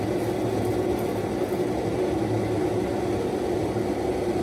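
A steady low hum, with the faint bubbling of sugar syrup boiling in a stainless steel saucepan and a few light pops in the first two seconds.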